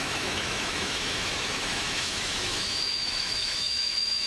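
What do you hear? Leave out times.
Freight train of open-top and tank cars rolling past, steel wheels running on the rails.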